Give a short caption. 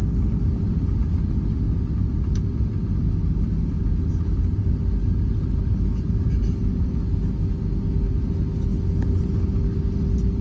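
Cabin rumble of an Airbus A320-family airliner landing and rolling out on the runway, heard from a window seat over the wing: a loud, steady low rumble with a steady engine hum.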